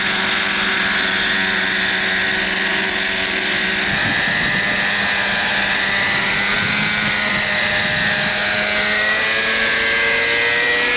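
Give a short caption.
Nitro glow engine and whirring rotor of an RJX Extreme 50 radio-controlled helicopter, running on its break-in. The engine runs at a steady pitch while the helicopter hovers low.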